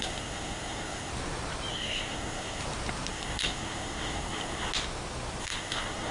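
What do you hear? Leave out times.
Edwards chert arrowhead being worked with an antler tool: sharp, irregular clicks as small flakes snap off its edge, often in quick clusters of several.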